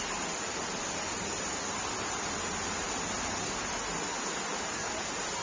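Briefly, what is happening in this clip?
Floodwater rushing down a street, a steady, even rush of flowing water.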